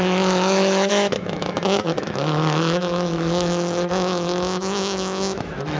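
Rally car engine running at high revs on a dirt stage, its note held steady, dropping and wavering briefly about one and a half seconds in, then pulling up again and climbing slowly, with scattered sharp clicks over it.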